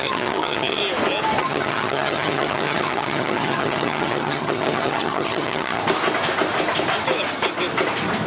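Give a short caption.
Spinning wild-mouse roller-coaster car rolling along its steel track toward the chain lift, giving a steady loud rattle and clack of wheels on rail.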